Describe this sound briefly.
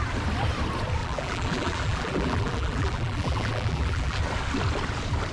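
Beach ambience: sea waves washing in and wind buffeting the camera microphone, a steady low rumble, with faint distant voices.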